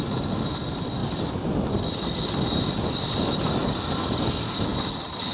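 Dog sled gliding over fresh snow: a steady rushing noise from the runners and wind on the microphone. A thin, high steady whine runs through most of it and drops out just before the end.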